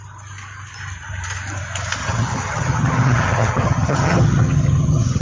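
A motor vehicle passing on the road, its rumble and tyre noise building over several seconds, loudest about four and a half seconds in, then fading, with a few sharp metallic clicks along the way.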